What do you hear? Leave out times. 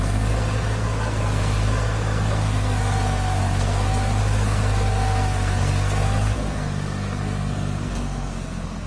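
Eicher 380 tractor's diesel engine running hard under load as it strains to pull a loaded trolley through soft ground.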